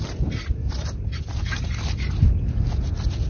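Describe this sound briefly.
Aerosol can of Rust-Oleum Camouflage matte black spray paint hissing in short, repeated bursts over a steady low rumble.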